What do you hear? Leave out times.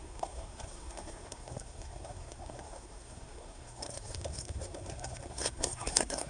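Bicycle ridden along a paved path, heard faintly.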